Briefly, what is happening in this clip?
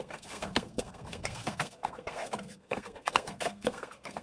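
Irregular knocks, taps and clatter from a hand-cranked hardcover roll press being worked, as the crank is turned and cover boards are picked up and laid on the feed table.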